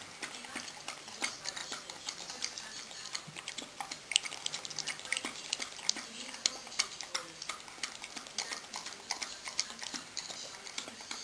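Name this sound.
dog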